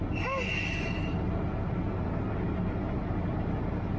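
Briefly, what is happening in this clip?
Vehicle engine running steadily at low speed, heard from inside the cab as a low hum.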